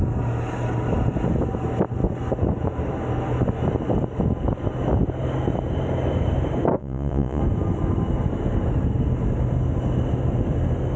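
Suzuki Burgman 650 maxi-scooter's parallel-twin engine running under way, a steady low hum mixed with wind and road noise on the scooter-mounted camera's microphone; the higher noise drops out briefly about halfway through.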